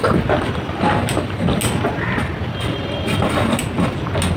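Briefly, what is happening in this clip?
Close-up hand-eating sounds: chewing and small mouth noises, with fingers gathering rice and chutney across a steel plate, making scattered sharp clicks and scrapes.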